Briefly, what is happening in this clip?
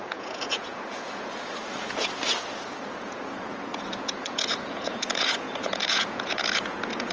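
Carving knife slicing shavings off a birch-wood cup: a series of short crisp cuts coming in quick clusters, with pauses between.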